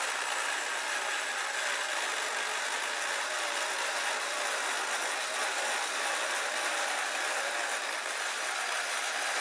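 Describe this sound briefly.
Vertical bandsaw with a bimetal blade cutting 1/8-inch steel flat bar, driven by a geared variable-speed motor: a loud, steady cutting noise.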